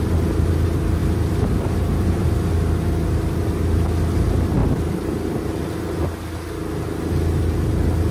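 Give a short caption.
Power boat engine running steadily with a strong low drone.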